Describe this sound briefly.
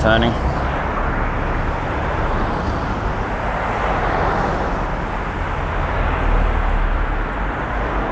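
Road traffic at a busy intersection.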